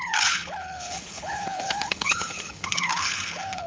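Dogs whining in short, high, wavering whimpers, one after another. Dry kibble rattles and patters into a plastic dish, with a plastic bag rustling, in two bursts about half a second and three seconds in.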